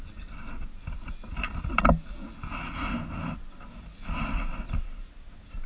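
Noises of a small aluminium fishing boat on the water: a few knocks and thuds on the hull, the loudest about two seconds in, and two short rushes of noise around the middle and near the end.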